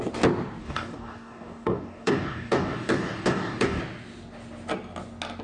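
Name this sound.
hammer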